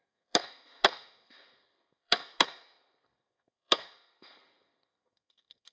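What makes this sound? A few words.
pistol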